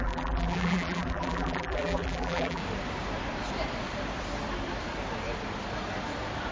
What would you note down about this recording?
The is a new bar in town and is not that great. Waiting for the piece of pizza an listening to the sounds of the street.